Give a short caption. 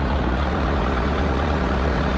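Kubota compact tractor's engine running steadily while its grapple loader sets a log on the sawmill bed.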